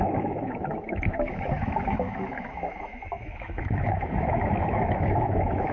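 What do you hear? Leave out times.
Scuba regulator breathing underwater.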